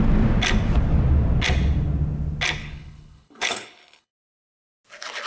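A clock ticking once a second, four ticks in all, over a low drone that fades and stops just before the last tick. About a second of silence follows, then a faint hiss.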